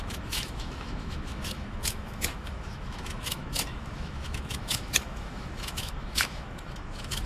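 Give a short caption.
Mora Garberg bushcraft knife carving a feather stick.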